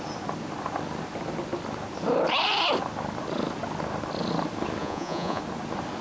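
Persian cat purring steadily while its head and body are rubbed, with soft rustles of the hand in its fur. About two seconds in comes a short, louder noisy sound.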